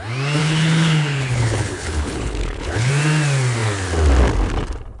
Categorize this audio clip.
Sound effects > Other mechanisms, engines, machines